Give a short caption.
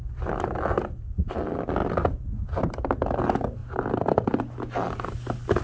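Fresh powder snow crunching under feet and in a bare hand.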